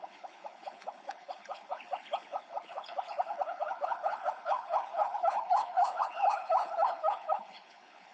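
An animal call: a long run of rapid pulsed notes, about six a second, growing louder and then stopping abruptly near the end.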